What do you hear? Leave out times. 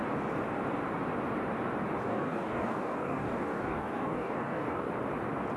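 Steady rumble of a freight train's wagons rolling on the rails as the train draws away, slowly fading.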